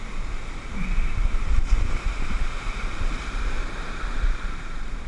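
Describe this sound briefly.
Rough storm surf rushing and washing up the beach, under heavy wind rumble on the microphone.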